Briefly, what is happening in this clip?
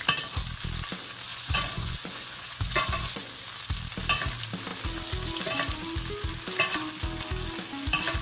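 Garlic butter frying around a roast in a cast iron pot with a steady sizzle as a metal spoon bastes the meat.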